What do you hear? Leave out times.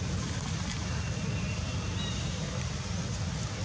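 Steady low outdoor background rumble with a faint hiss above it and a few faint clicks.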